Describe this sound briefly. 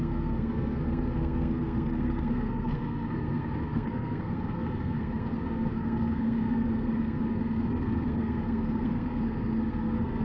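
Motorcycle engine running steadily at cruising speed, heard from on the bike over wind and road noise.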